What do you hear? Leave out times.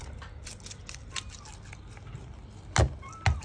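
A seagull's beak pecking and tapping at a plastic food tub and the surface beside it.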